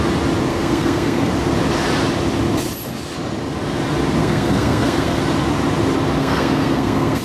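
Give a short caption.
Welded steel pipe mill running.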